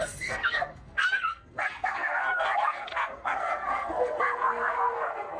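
Dogs barking repeatedly in alarm at a fake toy tiger, with a brief lull about a second in and then near-continuous barking.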